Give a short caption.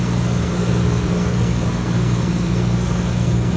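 Steady machinery noise from running rooftop air-conditioning equipment: a low, even hum under a constant rushing of air, with no change throughout.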